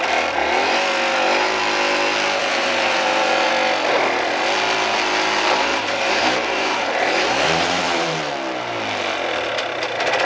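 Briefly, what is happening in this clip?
Motorcycle engine working hard up a steep, rutted dirt climb, its revs rising and falling again and again as the rider works the throttle.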